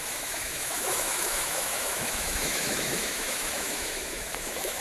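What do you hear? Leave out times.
Small, gentle waves lapping and washing up onto the beach.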